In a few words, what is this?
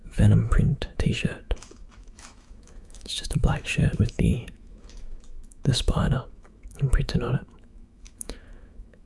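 plastic bag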